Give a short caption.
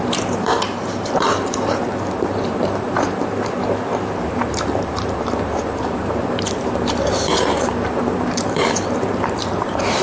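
Close-up eating sounds: a person chewing noodles with wet mouth noises and irregular sharp lip smacks and clicks.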